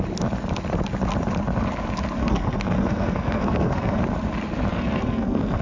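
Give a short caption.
Specialized Rockhopper Comp mountain bike rolling fast down a dirt trail: steady tyre rumble with constant small rattles and knocks from the bike over rough ground, under wind buffeting the microphone.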